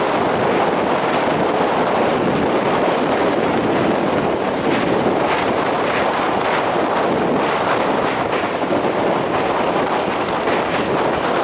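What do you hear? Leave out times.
Wind rushing over the microphone at the open window of a moving passenger train, a steady rush with the train's running noise underneath.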